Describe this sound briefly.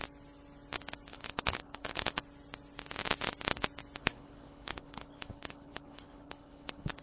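Radio receiver output after the Rekowo transmitter has gone off air.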